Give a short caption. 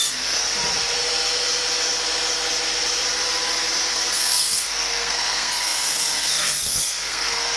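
Handheld angle grinder with a polishing wheel running against a stainless steel railing post: a steady motor whine under an abrasive rubbing hiss that grows and eases several times as the wheel is pressed on and lifted off the metal.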